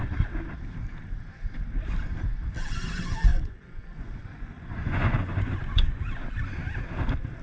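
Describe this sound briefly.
Wind buffeting the microphone and water lapping at a small boat.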